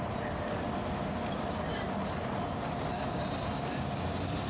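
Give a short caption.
A SOR NB 18 articulated city bus under way, heard from inside the cabin: a steady mix of engine, drivetrain and road noise.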